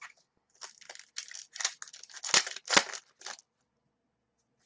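A foil trading-card pack being torn open and crinkled: a run of short rustling rips, with two louder sharp crackles about two and a half seconds in, then it stops.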